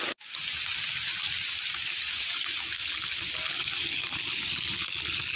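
Steady rushing hiss of rain and running water, broken by a brief moment of silence about half a second in.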